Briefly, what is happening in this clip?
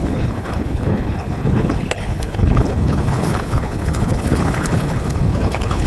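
Wind rumbling on the action camera's microphone as an electric mountain bike rides down a dirt forest trail, with tyres rolling over soil, leaves and stones. A few sharp clacks come from the bike jolting over bumps.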